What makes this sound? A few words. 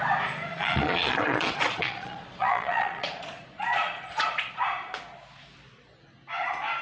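dog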